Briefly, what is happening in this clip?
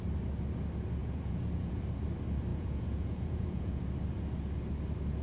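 Cummins ISL9 diesel engine of a NABI 40-SFW transit bus running steadily, a deep even rumble heard from the rear seats right by the engine.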